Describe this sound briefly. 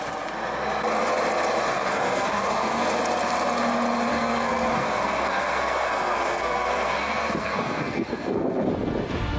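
Heavy machinery running.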